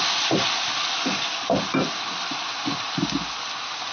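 Rawon spice paste sizzling in oil in a nonstick pan, the heat just turned down, while a wooden spatula scrapes and stirs it in about eight strokes. The two loudest strokes come near two seconds in. The stirring stops about three and a half seconds in and the sizzle goes on, slowly fading.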